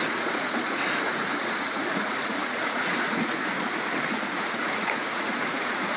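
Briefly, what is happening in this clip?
Steady rushing of a river flowing over rocks.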